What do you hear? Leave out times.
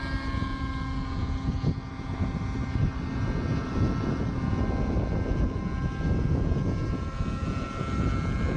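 Raptor 50 Titan radio-controlled helicopter in flight.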